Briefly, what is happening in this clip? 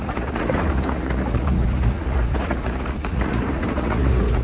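Wind rumbling on the microphone of a mountain bike descending a rocky trail, with the tyres and bike rattling and knocking over rocks and roots.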